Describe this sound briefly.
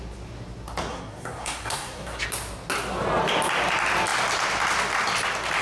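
Table tennis rally.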